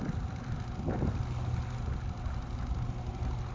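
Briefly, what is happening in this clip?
Boat motor running steadily at trolling speed, a low even hum, with wind and lapping water around it.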